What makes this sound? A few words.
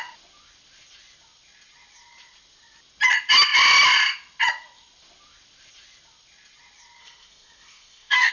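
rooster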